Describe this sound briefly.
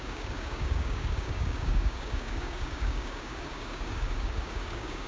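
Shallow rocky stream running over stones, a steady rushing.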